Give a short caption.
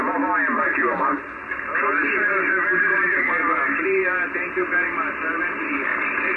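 Single-sideband amateur radio voices from a communications receiver on the 20-metre band: several stations calling over one another in a pile-up. The sound is thin and cut off above the treble by the receiver's filter.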